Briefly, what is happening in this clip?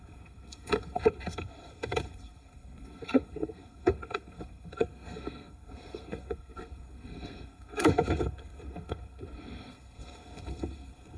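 Plastic side-mirror parts handled with gloved hands: scattered clicks and taps.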